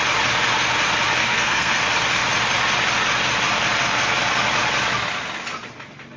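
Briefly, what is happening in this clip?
Isuzu 4HF1 four-cylinder diesel engine idling steadily with diesel clatter, running on a newly fitted manual injection pump.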